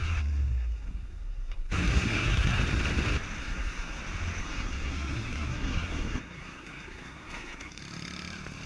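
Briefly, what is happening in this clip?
Small motorbike engine running at road speed, with wind rushing over the microphone. The sound jumps abruptly in loudness and tone several times as separate riding clips follow one another.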